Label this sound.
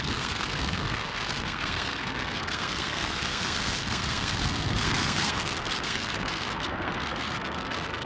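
wind noise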